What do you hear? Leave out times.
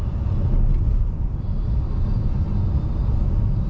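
Steady low rumble of a car's tyres and engine, heard from inside the cabin while driving along a rough, patched road, with a few light knocks.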